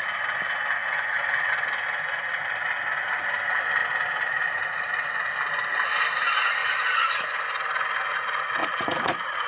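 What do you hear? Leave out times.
Zimo sound decoder in an OO-gauge Bachmann Class 20 model locomotive playing a Class 20 diesel engine through its small speaker, the sound thin with little bass.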